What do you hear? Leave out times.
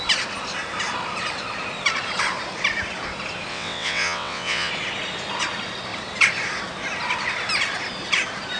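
Many birds calling.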